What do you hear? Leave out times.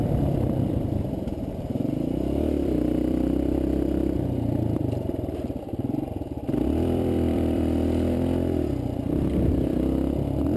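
Suzuki dirt bike engine heard on board while riding, its pitch climbing and dropping as the bike speeds up and slows.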